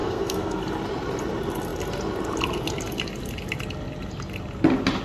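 Hot water poured over a pour-over paper filter to wet it, running and dripping through into the vessel below and slowly tapering off. A single sharp knock about four and a half seconds in.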